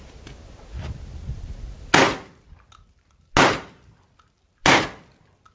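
JTS AK-style 12-gauge semi-automatic shotgun firing four shots in quick succession, a little over a second apart, each one cycling and feeding the next Winchester Universal shell without a hitch. A few faint clicks come before the first shot.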